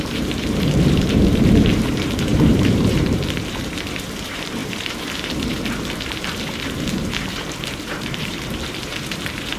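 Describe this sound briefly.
Iwata Eclipse airbrush spraying paint.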